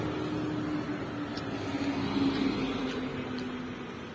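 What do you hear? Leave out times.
Light cargo truck driving past.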